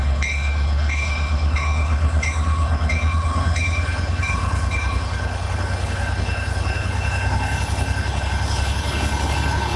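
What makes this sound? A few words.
diesel locomotive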